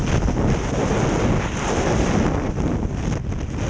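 Skydiver's freefall airflow rushing loudly over the camera's microphone. It is a steady rushing noise that wavers a little in strength.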